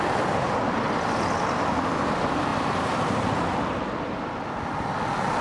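Steady road traffic noise, a continuous rushing hiss that eases a little about four and a half seconds in and then swells again.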